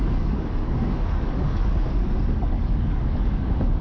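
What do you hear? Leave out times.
Car being driven at road speed, heard from the driver's seat: a steady low rumble of engine, tyres and wind.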